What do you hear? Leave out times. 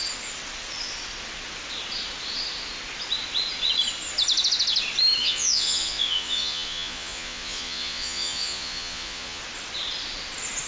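Small birds chirping and singing: many short, high calls, quick trills and whistles, one after another, over a faint steady hiss.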